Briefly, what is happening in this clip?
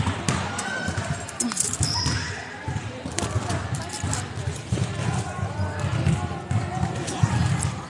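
Basketballs bouncing on a hardwood gym floor, many dribbles in quick succession, with people talking throughout.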